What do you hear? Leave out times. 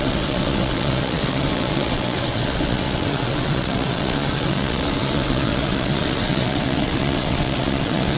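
WashTec SoftCare 2 Pro car wash dryer blowers running, a steady rush of air heard from inside the car.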